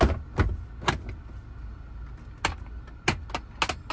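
Milwaukee Packout plastic toolboxes being handled: a series of about eight sharp plastic clicks and knocks, several close together near the end, over a steady low hum.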